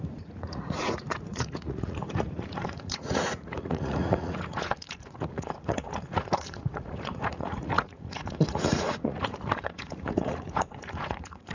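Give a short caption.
Close-miked eating: thick, chewy glass noodles and beef in sauce being slurped and chewed, with a steady run of wet mouth clicks and smacks.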